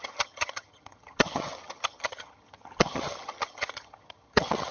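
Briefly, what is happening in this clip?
Lebel Model 1886/93 bolt-action rifle in 8x50R Lebel firing seven shots from its tube magazine, each echoing.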